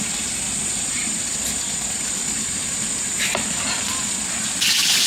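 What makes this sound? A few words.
frying pan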